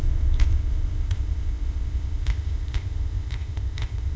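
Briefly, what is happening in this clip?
Steady low hum under about a dozen short, irregular clicks from a computer mouse as a web page is scrolled.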